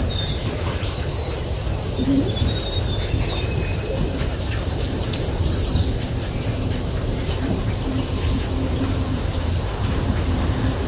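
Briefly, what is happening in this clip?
Small birds chirping repeatedly in short, falling runs of high notes over a low outdoor background.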